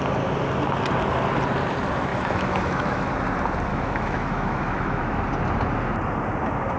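Steady outdoor background noise: an even hiss with a faint low hum underneath and a few faint clicks.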